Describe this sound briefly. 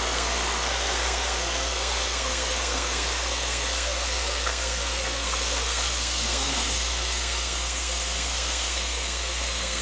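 Steady machine noise, an even whoosh with a low hum under it, unchanging throughout.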